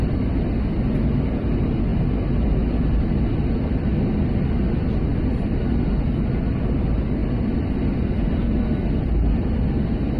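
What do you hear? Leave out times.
Steady cabin noise of an Airbus A320neo airliner on final approach, with its Pratt & Whitney geared turbofan engines and the rush of air giving an even low rumble and a faint steady high whine.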